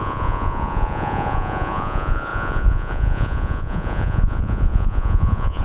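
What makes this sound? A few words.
siren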